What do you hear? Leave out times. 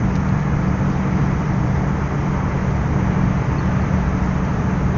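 Steady low drone of distant motor traffic, a faint hum that drifts slightly in pitch over an even outdoor hiss.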